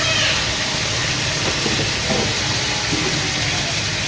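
Red snapper heads frying in oil in a pan, a steady sizzle.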